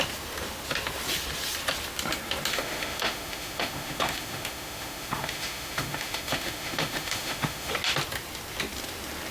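Scattered small clicks and taps, irregularly spaced, from hands and a tool working at the lower corners of a laptop's plastic screen bezel.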